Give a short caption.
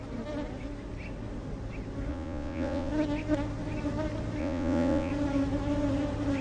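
Honeybees buzzing in a steady, wavering hum over an open hive of a populous colony. A few short knocks break in as wooden frames are pried loose with a hive tool and lifted out.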